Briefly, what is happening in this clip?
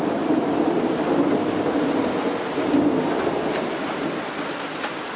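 Steady rain hiss.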